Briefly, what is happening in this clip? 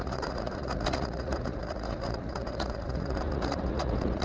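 Custom-built dual 48 V Xiaomi M365 electric scooter being ridden on a paved path: a steady rumble of wheels and wind with constant rattling and clicking, and a faint motor whine that drifts slowly in pitch.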